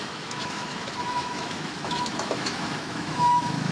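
A plastic spoon tosses salad in a stainless-steel bowl, giving light clicks and scrapes over a low street-traffic rumble. A thin high tone comes and goes and is loudest briefly about three and a half seconds in.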